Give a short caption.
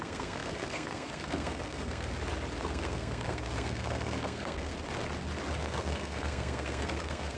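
Steady rain falling.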